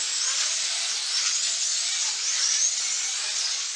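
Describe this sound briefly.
Several 1/24-scale GTP slot cars racing, their small electric motors whining at high pitch. The many overlapping whines keep rising and falling as the cars speed up on the straights and brake into the turns.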